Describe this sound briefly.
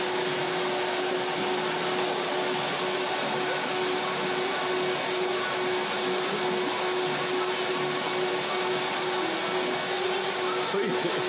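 Tub vacuum cleaner running steadily, a constant whine over the rush of air, as its hose nozzle is worked around a car's rear footwell.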